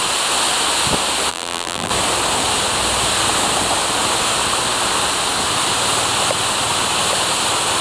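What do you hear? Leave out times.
A 55-metre waterfall roaring as it pours down a rock face: a steady, unbroken rush of water.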